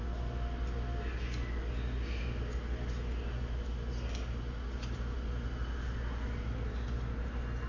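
Stiff glossy Topps Chrome baseball cards being flipped through by hand, one card slid off the stack at a time, each with a short crisp flick or click at irregular intervals. A steady low hum runs underneath.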